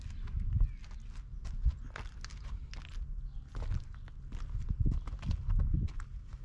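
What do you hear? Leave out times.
Footsteps on a paved garden path: irregular scuffs and sharp clicks throughout.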